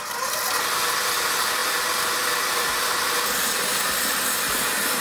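KitchenAid stand mixer switched on, its electric motor and wire whisk whipping eggs and sugar: a steady whir that builds over the first second, then holds even.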